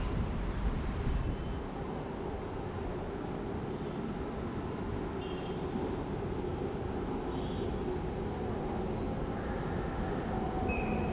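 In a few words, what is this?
metro train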